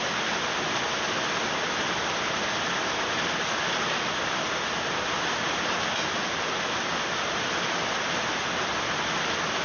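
Heavy rain falling on the garage, a steady, even hiss that holds at one level throughout.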